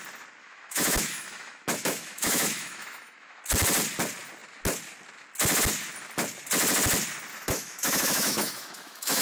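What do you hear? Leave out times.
M240 belt-fed 7.62 mm machine gun firing.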